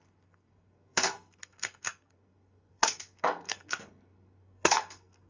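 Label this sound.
airsoft pistol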